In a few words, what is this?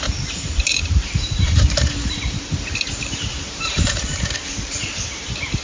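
iron granules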